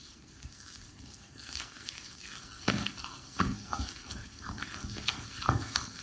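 Hand whisk beating flour into thick pumpkin fritter batter in a glass bowl: soft wet squishing with irregular clicks and knocks, louder from about two and a half seconds in.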